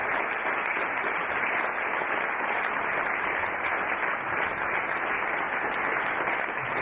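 Audience applauding: a steady, sustained round of clapping from a full hall.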